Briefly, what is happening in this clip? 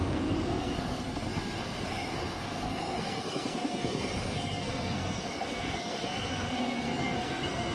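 Long container freight train rolling past at speed: a continuous wheel-on-rail rumble with steady high ringing tones from the wagons' wheels.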